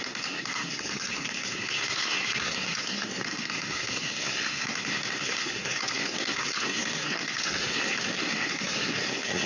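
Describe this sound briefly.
Bicycle tyres rolling over a gravel path: a steady crunching hiss dense with small clicks and crackles.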